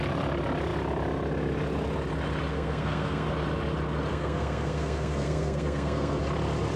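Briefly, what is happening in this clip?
Excavator's diesel engine running steadily with hydraulic work noise.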